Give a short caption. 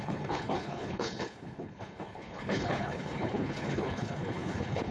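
Railway coach wheels rolling over the rails with a continuous rumble and frequent, irregular clacks as they pass over rail joints and station pointwork, heard from aboard the moving train.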